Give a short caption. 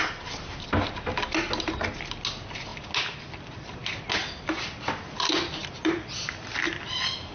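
Irregular plastic clicks and clatter of a Toyota 2ZR engine's fuel-injector wiring harness being handled and its connectors pushed back onto the injectors.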